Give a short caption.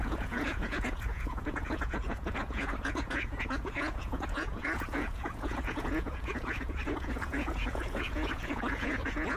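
A flock of ducks quacking continuously, many short calls overlapping, over a steady low rumble.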